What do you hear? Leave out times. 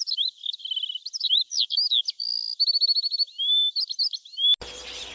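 Several recordings of small songbirds spliced one after another, with abrupt cuts between them. Chirps and twitters.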